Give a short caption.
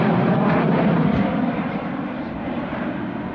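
Five BAE Hawk T1 jets' Rolls-Royce Adour turbofans passing overhead in formation.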